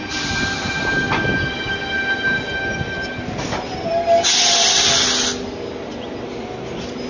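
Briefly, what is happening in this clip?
Sydney Trains C-set electric train at the platform.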